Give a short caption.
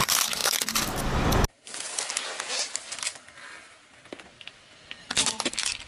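A car tyre rolling over and crushing objects on asphalt.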